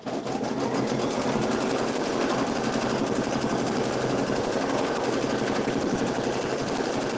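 Single-needle embroidery machine stitching out a design, its needle running at a fast, even rhythm. It starts abruptly and stops near the end.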